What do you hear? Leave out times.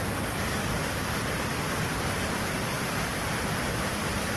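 Mountain waterfall of about 15 to 20 m pouring through a narrow rock gorge: a loud, steady rush of falling water.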